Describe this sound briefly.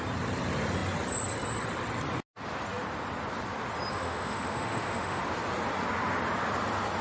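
Steady city street traffic noise, a low rumble of cars and minibuses going by.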